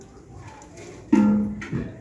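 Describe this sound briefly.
Steel dishes being washed by hand: water sloshing and metal pots and utensils clinking, with the scrape and rustle of grain being pushed into a large aluminium basin. The clinks and scrapes come irregularly.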